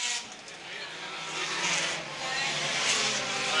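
Pure stock race cars' engines running at speed around a short oval as the leading cars come onto the straight, growing steadily louder.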